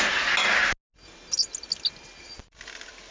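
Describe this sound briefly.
Peas and vegetables frying in a metal kadhai on a gas stove, a steady sizzle with a ladle stirring and clinking against the pan.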